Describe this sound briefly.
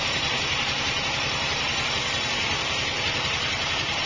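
Sawmill band saw ripping lengthwise through a wadang log: a steady, unbroken sawing noise over the low hum of the machine.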